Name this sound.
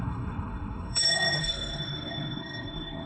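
ding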